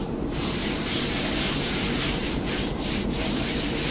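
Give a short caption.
Plastic-gloved hands rubbing dry seasoning into a raw pork shoulder. A run of short rubbing strokes comes first.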